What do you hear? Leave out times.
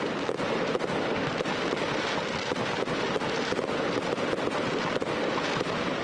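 Aerial fireworks display.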